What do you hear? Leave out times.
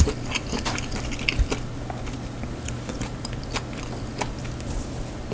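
Close-miked chewing and biting of food.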